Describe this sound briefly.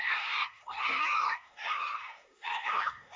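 Two young girls screaming loudly, over and over, in short high-pitched shrieks: mock panic while acting out an earthquake.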